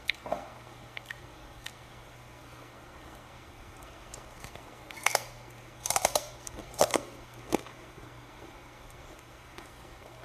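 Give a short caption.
Close-up chewing of charcoal-grilled pork belly (liempo) and rice: irregular sharp crunches and wet mouth smacks, bunched into clusters of rapid bites.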